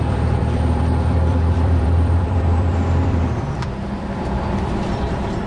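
Fire truck's diesel engine running, heard from inside the cab as the truck drives. The low engine drone drops off a little past halfway through, just after a faint high whine glides down, and a single sharp click comes about three and a half seconds in.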